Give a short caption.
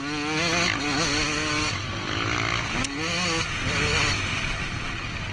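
Motocross bike engine, heard from on board, revving up and dropping back over and over as the rider works the throttle and gears at race pace, with wind rush on the microphone.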